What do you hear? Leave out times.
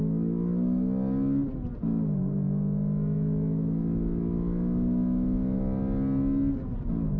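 A 2005 Toyota Corolla XRS's 2ZZ-GE four-cylinder engine heard from inside the cabin, pulling hard under acceleration with its pitch climbing.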